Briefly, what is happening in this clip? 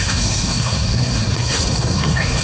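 Outdoor ambience: a steady high insect drone with a low rumble under it and a few light rustling clicks.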